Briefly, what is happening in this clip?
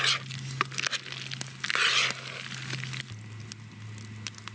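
Ground beef frying in a pan, with steady sizzling and crackling.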